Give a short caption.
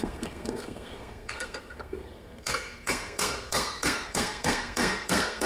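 Hammer striking a punch to drive the damper rod out of a 1942 Harley-Davidson WLA front fork.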